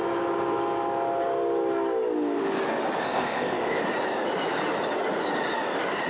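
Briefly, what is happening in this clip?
Siemens SC-44 Charger passenger locomotive blowing its horn on approach.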